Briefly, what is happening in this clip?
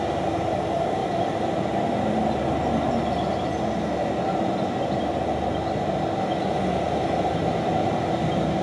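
Steady city background noise heard from a high balcony: a continuous rumble with a held hum, unchanging throughout, with a few faint high chirps.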